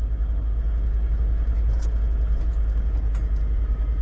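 Car cabin noise while driving: a steady low rumble of engine and road.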